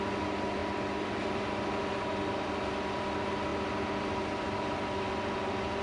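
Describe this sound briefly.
A drone's propellers humming steadily, several constant tones over an even whir that does not change.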